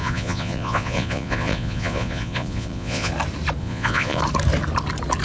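A pig chewing and crunching into a whole watermelon, a run of short, irregular wet crunches and smacks.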